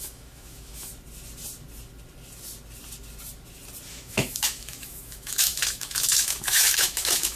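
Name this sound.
card pack wrapper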